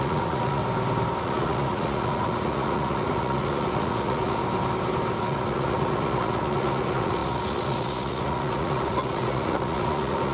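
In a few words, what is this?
tractor engine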